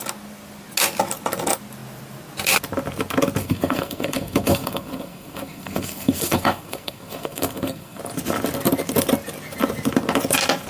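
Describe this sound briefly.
Irregular sharp metallic clicks and clinks, a dozen or more, with soft scraping and rustling between: small steel planetary gears and parts being worked out of a Crown 18V cordless drill's plastic gearbox housing and set down.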